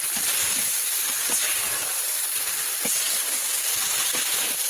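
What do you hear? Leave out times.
Julienned carrots with beef and onions frying in hot oil in a cast-iron kazan, a steady loud sizzle with fine crackling. This is the carrot-frying stage of the zirvak for plov.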